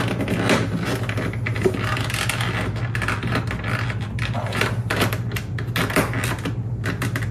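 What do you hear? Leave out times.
Hard plastic clicking and rubbing as a small plastic LED light cover is pushed and snapped into the inner rim of a portable fridge-freezer's plastic liner: a few sharp clicks.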